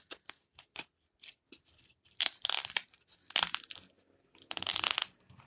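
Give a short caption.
Plastic parcel packaging being handled and crinkled: scattered sharp crackles and a few loud rustling bursts.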